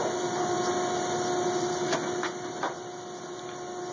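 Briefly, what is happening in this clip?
Steady pressroom machinery hum with a constant tone, and scattered sharp clicks and crinkles as a thin metal newspaper printing plate is flexed around the press cylinder and snapped into its lockup.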